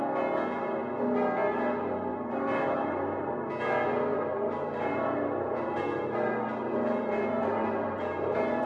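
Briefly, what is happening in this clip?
Full peal of the Dom Tower's large swinging church bells, all rung together, heard close up in the bell chamber. Many bells strike out of step with one another, and each tone rings on into the next, making one continuous, dense clangour.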